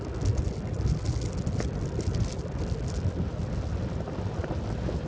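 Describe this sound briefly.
Wind rushing over the microphone of a recumbent bicycle riding fast on asphalt at about 35–50 km/h: a steady low roar that swells and eases.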